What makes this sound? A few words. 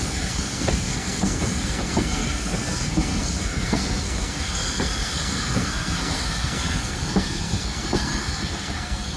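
train wheels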